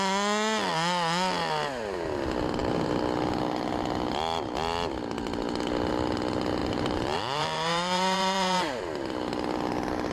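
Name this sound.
chainsaw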